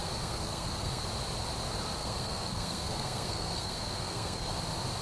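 Crickets trilling in one steady high note, over a steady low hum and hiss.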